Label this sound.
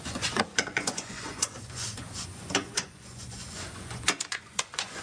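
power drill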